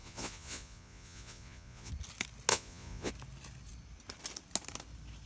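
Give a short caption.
Footsteps crunching through dry leaf litter and twigs: irregular crackles and snaps.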